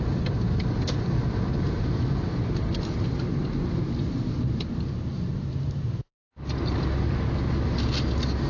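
Steady low rumble of a car's engine and tyres on the road, heard from inside the cabin while driving, with a few faint clicks. The sound cuts out completely for a split second about six seconds in.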